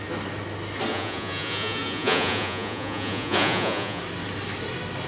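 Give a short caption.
P-beam welded-tube roll forming line running: a steady low hum under constant machine noise.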